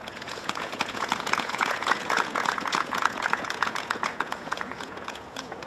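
Audience applauding: a round of many hands clapping that swells over the first two seconds and then thins out and fades.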